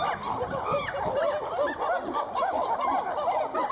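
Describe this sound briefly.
A group of chimpanzees calling together, many short overlapping hoots rising and falling in pitch in a continuous chorus.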